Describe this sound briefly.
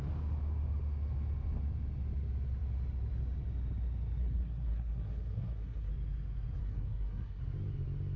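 Motorcycle engine running under way, heard from the bike's own mounted camera.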